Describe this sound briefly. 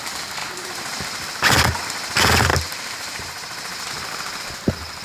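Airsoft rifles firing short bursts.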